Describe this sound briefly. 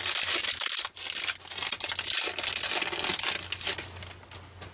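Foil trading-card pack being torn open and crinkled by hand.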